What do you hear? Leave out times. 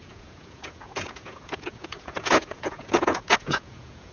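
Clicks, knocks and clatter of a disassembled LED TV's panel parts being handled, as a long thin edge strip is lifted off the frame and set down. Separate sharp knocks.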